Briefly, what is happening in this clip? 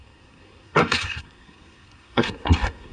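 A series of irregular sharp knocks and cracks, about a dozen strikes spaced unevenly.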